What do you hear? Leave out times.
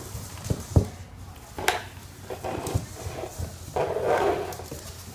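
String mop pushed and scraped across a hardwood floor while a dachshund puppy tugs at its strands: scuffing swishes of the mop head.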